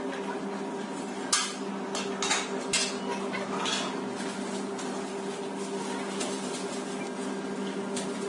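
Steel legs and crossbeams of a large-format printer stand clanking as they are handled and set down on a concrete floor: scattered sharp knocks, the loudest about one and a half and two and a half seconds in, over a steady hum.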